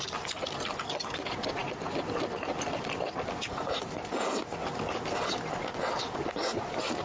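Close-miked eating of a whole octopus in sauce: wet chewing and mouth clicks in a dense run, with two longer, louder slurps about four and a half and five and a half seconds in.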